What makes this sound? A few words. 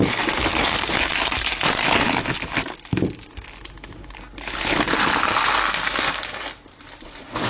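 card pack wrapper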